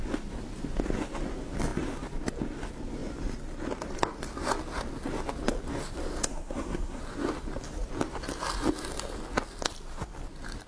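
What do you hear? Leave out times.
Shaved ice topped with matcha powder being bitten and chewed: continuous crunching made of many small sharp clicks, bite after bite.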